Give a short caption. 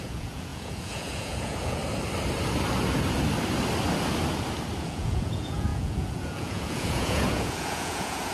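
Ocean surf breaking and washing over shoreline rocks.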